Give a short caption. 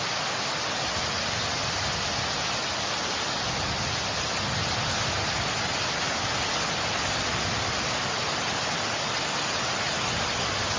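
Steady hiss of a winter storm: wind-driven snow and wind.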